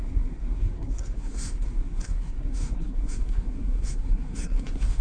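Scissors snipping through a cotton pad, a run of short crisp cuts about two a second, starting about a second in.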